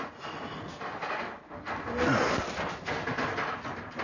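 Rummaging among wooden things: pieces knocking and clattering against each other in scattered, irregular thumps.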